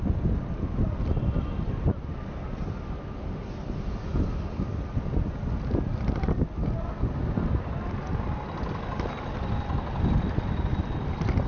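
Wind buffeting the microphone of a bike-mounted action camera while riding in city traffic, a loud, uneven rumble, with the noise of passing cars and trucks under it.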